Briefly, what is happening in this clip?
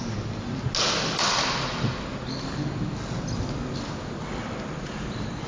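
Kendo bamboo shinai clacking against each other in a few sharp, separate knocks.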